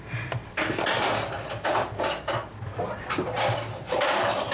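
Camcorder handling noise: irregular rustles, scrapes and knocks as the camera is fumbled against fabric and nearby objects.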